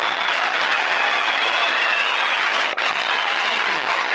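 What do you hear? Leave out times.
Large audience applauding and cheering, with shouts and whistles throughout.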